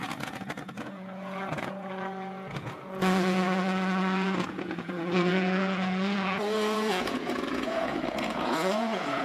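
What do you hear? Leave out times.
World Rally Cars with 1.6-litre turbocharged four-cylinder engines (Hyundai i20 WRC, Citroën C3 WRC) driven hard on tarmac, one car after another: engine notes climb through the revs and drop sharply at gear changes and braking for the bends.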